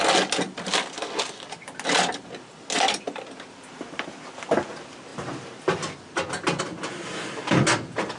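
Irregular clicks, taps and rustles of small parts and papers being handled on a tabletop, each a short separate knock with gaps of about a second between them.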